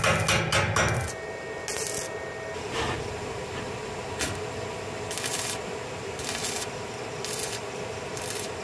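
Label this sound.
rubbing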